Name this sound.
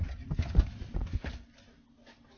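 engine parts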